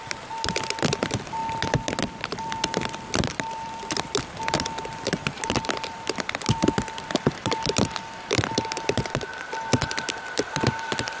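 Rain, with large drops tapping irregularly and sharply close to the microphone over a faint hiss. A faint beeping tone repeats in short pulses, and a second, higher steady tone joins near the end.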